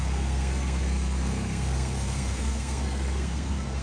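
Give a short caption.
Strong wind and rushing sea spray over a steady low engine drone, heard out on a motor yacht's open deck in heavy weather.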